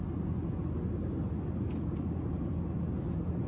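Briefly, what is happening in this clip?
Cabin noise of a Boeing 737-800 in flight: a steady low rumble of its engines and rushing air, with a few faint clicks from the paper menu and safety card being handled.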